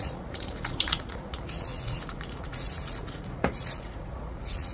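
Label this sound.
spray can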